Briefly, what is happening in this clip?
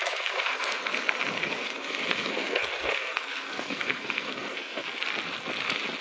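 Bicycle tyres rolling on a dirt and gravel path, a steady crackle, with wind gusting on the microphone now and then.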